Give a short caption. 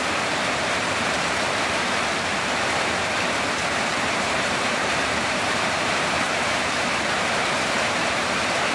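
Heavy rain falling steadily, an even hiss that does not let up.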